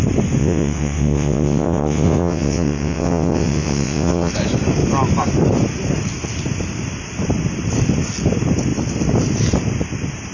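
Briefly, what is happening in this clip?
Wind buffeting the microphone outdoors.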